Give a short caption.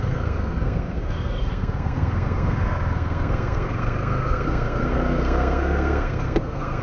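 Yamaha R15 V3 motorcycle's single-cylinder engine running at low town speed, heard from the rider's seat as a steady low rumble under road noise.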